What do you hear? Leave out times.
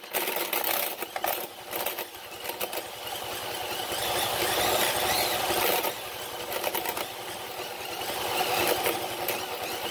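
Cordless impact wrench hammering on the nut of a scooter's CVT drive pulley, turning the pulley: three short bursts.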